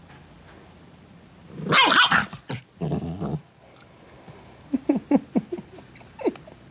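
A small dog gives one loud, sharp bark about two seconds in, followed by a short, low growl, then a few short, quieter sounds near the end. The dog is barking at nothing visible, which the owner takes for hallucinations.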